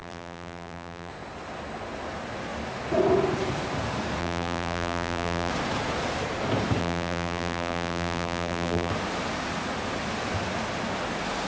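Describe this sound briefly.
Ceccato Hydrus Tech gantry car wash running its brush wash: spinning wash brushes and water make a steady rushing hiss.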